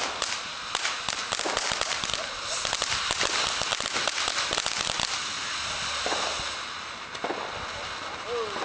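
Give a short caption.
Ground fountain firework spraying sparks.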